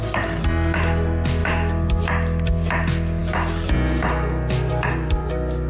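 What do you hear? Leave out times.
Knife chopping food on a cutting board.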